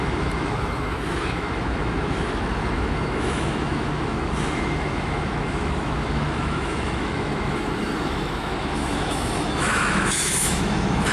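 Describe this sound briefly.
Diesel freight locomotives led by an EMD SD50-3 with a 16-cylinder EMD 645 engine, drawing closer and rolling over a steel trestle at low speed. The engine noise and the wheel rumble grow steadily louder.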